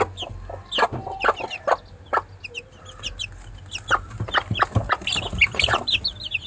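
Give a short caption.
Young Aseel chickens chirping and clucking in bouts of short high calls, with scattered sharp knocks and taps.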